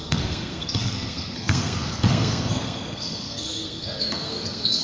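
Basketball bouncing on a wooden gym floor as a player dribbles: a series of sharp thumps spaced about half a second to a second apart.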